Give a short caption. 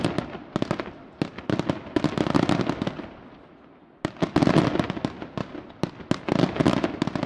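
Aerial fireworks display.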